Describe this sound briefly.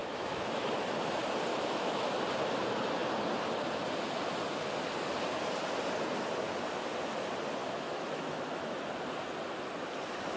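Ocean surf washing up a sandy beach and breaking around rocks: a steady rushing that swells and eases a few times.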